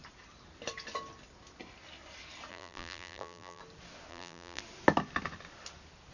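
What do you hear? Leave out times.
Scattered light knocks and clinks of earthenware, some ringing briefly, as small raw fish are tipped from a shallow dish into a clay bowl and handled there.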